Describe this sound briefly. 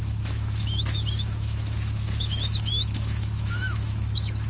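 Small birds chirping: short high calls, mostly in twos and threes, scattered through, over a steady low rumble.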